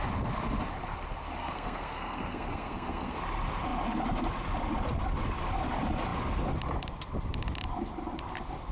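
Small motorboat under way: wind rumbling and buffeting on the microphone over the rush of sea water along the hull. A cluster of sharp clicks or splashes comes near the end, as the boat enters a sea cave.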